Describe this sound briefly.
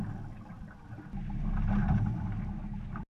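Wind rumbling on the microphone and choppy lake water slapping an aluminium fishing boat's hull.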